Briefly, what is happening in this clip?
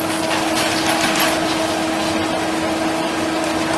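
Button (platter) ski lift running: a steady mechanical hum from its drive and bullwheel, broken now and then by short bursts of rattling and clicking as the tow hangers go round.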